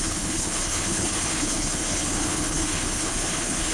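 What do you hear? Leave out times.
Mercedes-Benz Actros 3340 dump truck's V6 11.9-litre turbocharged diesel engine running steadily while the hydraulic tipper body rises to dump gravel.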